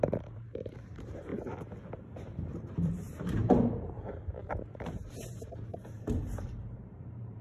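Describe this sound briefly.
Handling noise.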